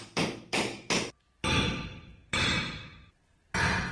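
A heavy butcher's axe chopping into a large meat bone on a wooden stump: seven sharp chops, a quick run of four, then three more about a second apart.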